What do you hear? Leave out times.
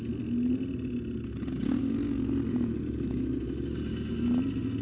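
Motorcycle engine ridden at low speed in city traffic, its revs rising and falling in short swells several times.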